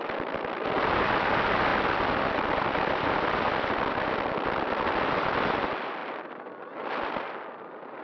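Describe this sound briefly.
Wind rush and the electric motor and propeller of an RC E-Flite F4U Corsair, heard through its onboard camera as a loud, buffeting roar with a faint steady whine.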